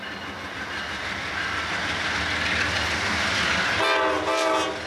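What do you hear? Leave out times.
Norfolk Southern freight train led by GE C44-9W and ES44AC diesel locomotives approaching and passing close by. The locomotives' engines grow steadily louder.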